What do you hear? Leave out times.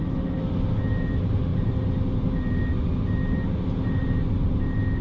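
PistenBully 600 snow groomer's diesel engine running steadily, heard from inside the cab.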